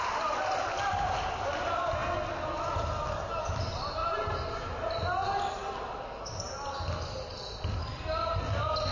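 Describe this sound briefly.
Basketball bouncing on a hardwood gym floor in repeated low thuds, with the voices of a crowd in a large hall.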